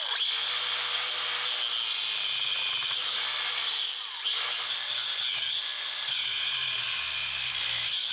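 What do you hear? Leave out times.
Cordless angle grinder with a cutoff wheel running at speed, cutting through the steel leaf spring pack retainer clips with a steady high whine.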